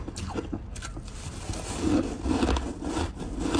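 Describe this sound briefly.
Shaved ice being scooped from a plastic tub with a metal spoon and crunched between the teeth: dense, rapid crunching and scraping with a couple of brief pauses.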